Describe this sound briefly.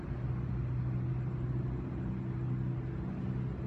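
A large vehicle's engine idling with a steady low hum.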